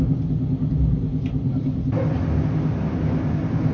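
Passenger train running at speed, heard from inside the carriage as a steady low rumble. A rushing hiss joins about halfway through and drops away near the end.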